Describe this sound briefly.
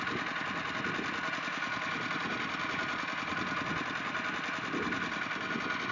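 Single-cylinder diesel engine of a two-wheel walking tractor running steadily, its rapid firing beats even throughout.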